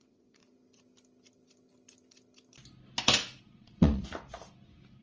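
Metal vegetable peeler scraping the skin off a sweet potato in faint short strokes. Then come a few loud knocks on a wooden worktop about three and four seconds in, the second a dull thump, as the peeler and potato are handled and put down.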